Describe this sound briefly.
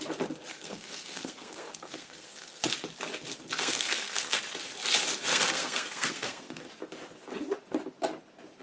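Black plastic wrapping crinkling and rustling steadily as it is pulled and torn off a cardboard box.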